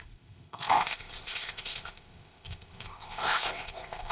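A hardcover picture book being opened and its pages turned, rustling in two bursts: a longer one about a second in and a shorter one past the middle.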